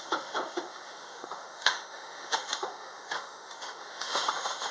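Draw knife paring a wooden spoon blank in short strokes: a series of faint, irregular crisp clicks and scrapes of the edge on the wood, the sharpest about two seconds in and a quick run of them near the end.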